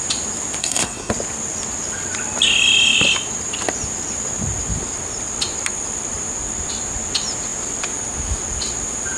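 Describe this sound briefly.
Great-tailed grackles calling.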